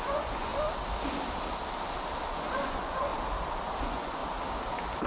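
Distant deer hounds baying on a deer's track, short calls in two bursts, over steady wind. A single sharp crack sounds about five seconds in.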